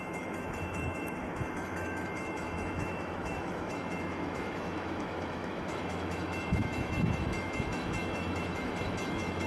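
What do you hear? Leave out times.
Norfolk Southern freight train's diesel locomotives running steadily as they work uphill toward the listener.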